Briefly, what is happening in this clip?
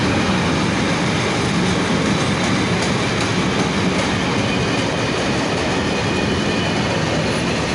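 Freight train passing close by.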